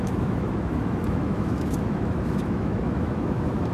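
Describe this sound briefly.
Steady, low cabin noise inside an Airbus A320 airliner, with a few light clicks and paper rustles as the seat-back tray table and the papers in the seat pocket are handled.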